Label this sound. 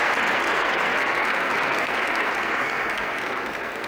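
applause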